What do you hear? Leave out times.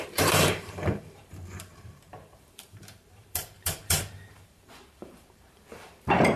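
Alternator parts and tools being handled on a workbench.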